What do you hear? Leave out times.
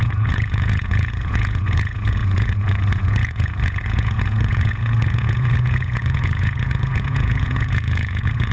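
Yamaha FJR inline-four sport-touring motorcycle at riding speed, its low engine note shifting slightly with the throttle under heavy wind rumble on the fairing-mounted camera. A constant clicking runs through it from the camera's loose mount rattling on the front fairing.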